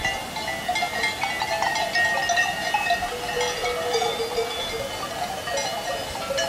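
Cowbells on a grazing herd of cattle, ringing and clanking irregularly. Many bells of different pitches overlap in a continual jangle.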